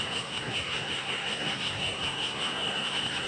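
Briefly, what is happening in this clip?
A steady, high-pitched insect chorus, trilling in fast regular pulses, over the even rush of the waterfall.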